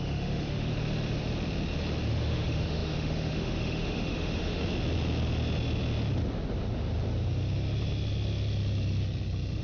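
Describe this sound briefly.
Twin-cylinder motorcycle engine running steadily at road speed, heard from a helmet-mounted camera with wind rushing over the microphone.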